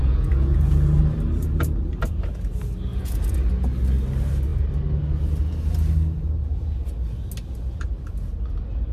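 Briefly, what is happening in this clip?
Car cabin noise while driving: a steady low rumble of engine and road, with a few light clicks and ticks scattered through it.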